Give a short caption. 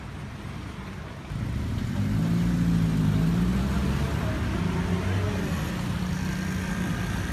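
Street traffic with a bus's engine running.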